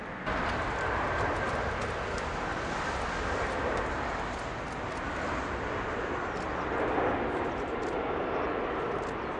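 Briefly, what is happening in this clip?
Jet airliner engine noise.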